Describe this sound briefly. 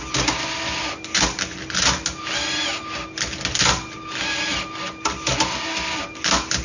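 LEGO Spike Prime robot solving a Rubik's Cube: its motors whir in short runs while the plastic flipper arm and turntable clack, tipping and turning the cube in a fast, irregular series of clicks and knocks.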